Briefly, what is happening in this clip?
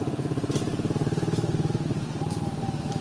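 A motor vehicle engine running steadily, its pitch rising and falling a little.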